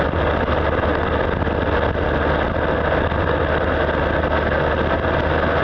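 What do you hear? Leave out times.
Motorcycle engine running at a steady road speed, mixed with wind and road noise.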